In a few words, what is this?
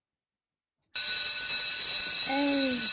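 alarm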